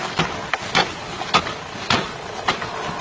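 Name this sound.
digging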